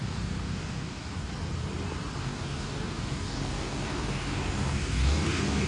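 Bus engine running under a steady hiss of rain and road noise. The low engine note swells briefly, then the sound drops off abruptly near the end.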